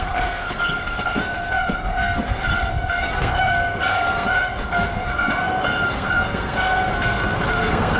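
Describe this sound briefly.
Japanese level crossing alarm bell ringing steadily.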